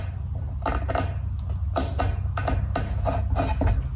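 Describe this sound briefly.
A small hobby knife scraping and picking old putty out from under lifting wood veneer, in irregular sharp clicks and scrapes.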